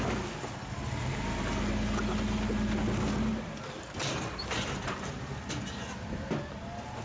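Rock-crawling Jeep's engine held at steady revs under load as it climbs a steep rock ledge, easing off about half a second in, pulling again, then dropping back at about the midpoint. After that come scattered knocks and scrapes over the quieter engine.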